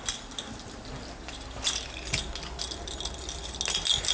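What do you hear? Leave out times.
Handling noise of a phone being carried.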